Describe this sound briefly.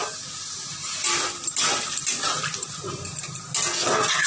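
A metal spatula scraping and clinking against a metal kadai as long beans are stirred and fried in it, over a low sizzle. The knocks come irregularly throughout.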